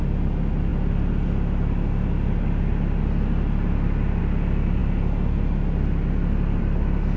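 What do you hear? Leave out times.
Steady low rumble of a running motor vehicle, with a constant low engine hum and no change in speed.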